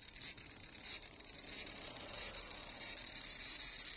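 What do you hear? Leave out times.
Large brown cicada (aburazemi) calling at close range.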